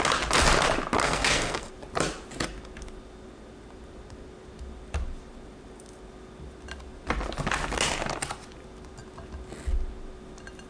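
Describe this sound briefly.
Plastic zip-lock bag crinkling in two bursts.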